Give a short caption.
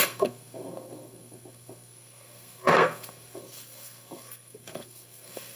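Kitchen utensils handled on a wooden cutting board and countertop.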